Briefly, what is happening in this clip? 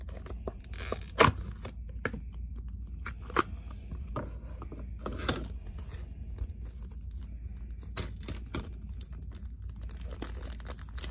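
Orange slime squeezed and kneaded by hand, with scattered sharp clicks and pops.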